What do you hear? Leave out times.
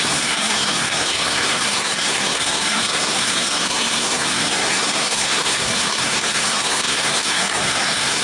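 Steady rain falling: an even hiss with faint ticks of individual drops.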